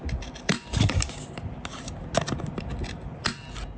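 Hand-held corner rounder punch snapping through cardstock, rounding the corners of printed cards: two sharp snaps about three seconds apart, with a lighter click and paper rustling between.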